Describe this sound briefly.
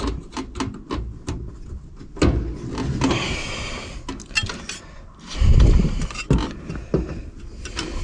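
Irregular clicks, light clanks and rustles of a breaker block on its sheet-metal mounting plate, and its wires, being handled and refitted inside an air handler cabinet.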